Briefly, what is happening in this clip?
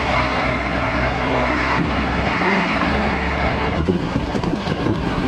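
Heavy diesel engine of a fire-brigade mobile crane truck running steadily under the crane work.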